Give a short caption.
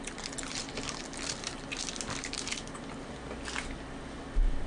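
Crinkling and clicking of a gum wrapper being handled, in quick irregular crackles.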